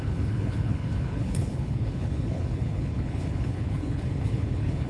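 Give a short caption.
Steady street traffic with a vehicle engine running close by, and a few sharp clicks scattered through it.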